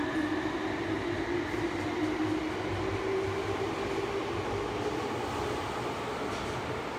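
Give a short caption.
Red Meitetsu electric trainset 214F pulling out of a subway platform.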